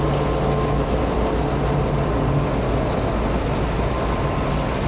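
Three diesel-electric freight locomotives passing close by, their engines running with a steady, loud drone.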